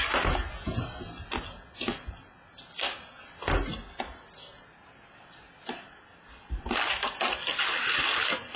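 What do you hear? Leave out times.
Cardboard box of Topps Stadium Club baseball card packs being opened by hand and its foil packs pulled out and stacked on a wooden table: rustling and crinkling with sharp clicks and taps.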